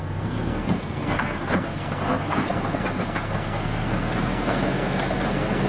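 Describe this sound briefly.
Backhoe loader's diesel engine running and revving up and down under load as its front bucket digs into and pushes soil.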